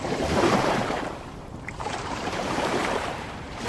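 Wind gusting, a rushing noise that swells and fades twice.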